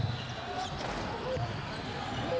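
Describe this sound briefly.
Live basketball game sounds: a ball dribbling and bouncing on the hardwood floor, sneakers squeaking, and the chatter of players and spectators in the gym.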